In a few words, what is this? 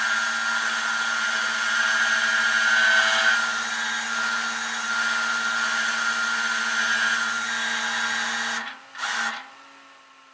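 tow truck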